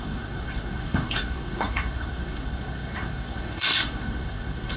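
Small toys and slime pots being set down on a hard, glossy tabletop: a few faint clicks and taps, then one sharper click near the end.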